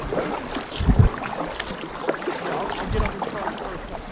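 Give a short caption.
Kayak paddle strokes dipping and splashing in slow river water.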